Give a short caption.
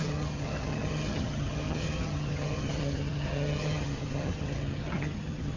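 New Holland Kobelco E 50.2 mini excavator running under load, heard from the cab: a steady diesel hum with a hydraulic whine that rises and falls in pitch over and over as the arm and ditch bucket move, and scattered knocks.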